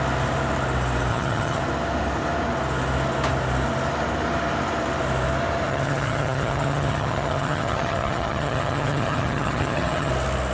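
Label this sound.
loader engine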